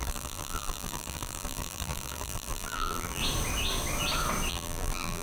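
Computer mouse scroll wheel ticking rapidly for a couple of seconds, starting just under half a second in, then birds chirping over and over, short stepped calls.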